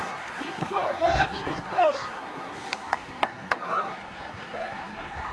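High-pitched shouts and calls of young footballers on the pitch, with a few sharp knocks of the ball being kicked around the middle.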